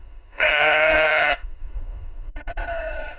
hupperdange, sheep pasture
On a windy hill. A big group of sheeps baaing to the stranger at the road.
Hupperdange, Schafweide
Auf einem windigen Hügel. Eine große Gruppe von Schafen blökt den Fremden auf der Straße an.
Hupperdange, pâture de moutons
Sur une colline dans le vent. Un grand troupeau de moutons bêlant à un étranger sur la route.
Heinerscheid, Luxembourg, 13 September 2011, 17:30